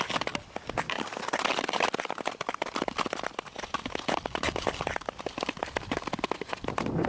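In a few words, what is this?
ice skates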